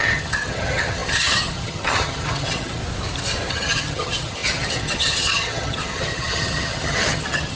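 Thin brass rod sliding and scraping through drilled holes in a small wooden board, with light metal-on-wood clicks and taps. The sharpest clicks come about one and a half and two seconds in.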